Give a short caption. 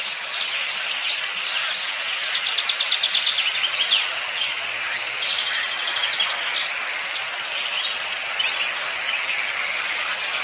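An outdoor chorus of many small animal calls: dense chirps and pulsed trills.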